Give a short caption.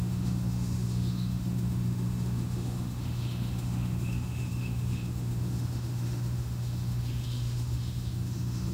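A steady low hum made of several held pitches, with faint scattered bird chirps.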